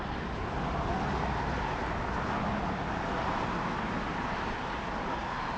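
Steady traffic noise from vehicles crossing the highway bridge, with a strong low rumble.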